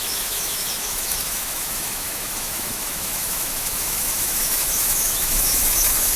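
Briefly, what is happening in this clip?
Steady rushing outdoor ambient noise that slowly grows louder.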